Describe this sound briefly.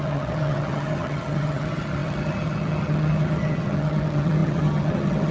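Steady hum and airflow of a running Panasonic CS-PU9TKP split air conditioner indoor unit, with a constant whine over it.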